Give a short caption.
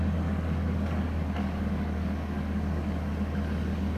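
Jungheinrich forklift running with a steady deep hum as its mast lifts the empty forks to full height.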